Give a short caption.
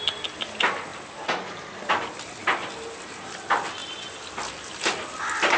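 Cat chewing raw meat.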